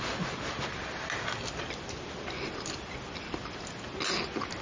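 A single short slurp of hot noodles being sucked into the mouth, about four seconds in, after one faint click about a second in.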